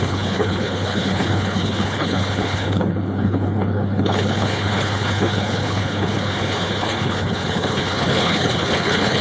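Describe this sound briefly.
Inside a Pontiac GTO driving through torrential squall-line rain: a steady, loud wash of rain and tyre spray over a low engine hum.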